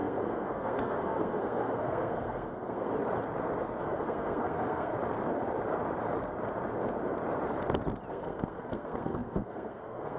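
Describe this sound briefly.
Steady rushing wind noise on the microphone of a camera riding on a moving bicycle, with tyres rolling on asphalt. A few sharp knocks come through.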